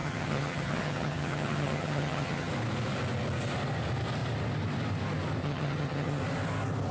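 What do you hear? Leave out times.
Race car engines running loud and continuously, their pitch wavering as the cars rev and lift around the track.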